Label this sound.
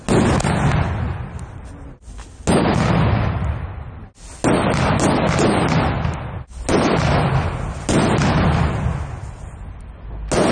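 firecracker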